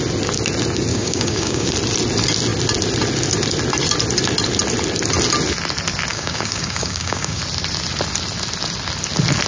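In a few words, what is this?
frying pan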